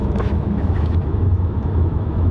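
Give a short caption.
Steady low drone of engine and tyre noise heard inside a car's cabin at road speed while it tows a trailer, with a few light clicks.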